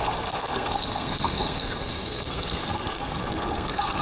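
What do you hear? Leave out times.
Scuba regulator bubbles gurgling underwater over a steady watery hiss, with a few sharp clicks.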